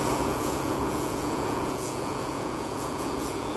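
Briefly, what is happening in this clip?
Interior ride sound of a Vienna U-Bahn Type U2 metro car running at speed: a steady rumble of steel wheels on the rails, with a high wheel squeal and clusters of clicks over rail joints.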